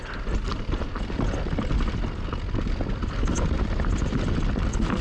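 Mountain bike riding down a rocky trail: tyres crunching over dirt and stones with frequent clicks and knocks from the bike rattling, over a steady low rumble of wind on the microphone.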